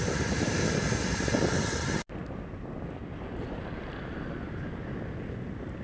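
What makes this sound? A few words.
model jet engine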